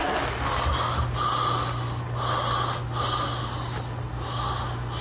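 A person breathing through the nose close to the microphone, short breaths repeating about once a second, over a steady low hum.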